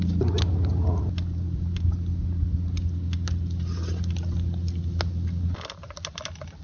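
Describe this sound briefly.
Wood fire crackling and popping, with scattered sharp snaps from the burning logs.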